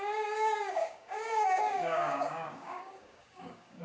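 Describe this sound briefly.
Newborn baby crying.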